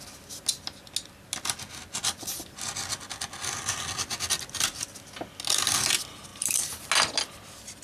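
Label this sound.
leather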